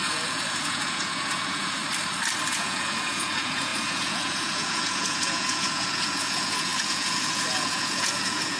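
Pickup truck engine idling steadily, an even low rumble that neither revs up nor falls away.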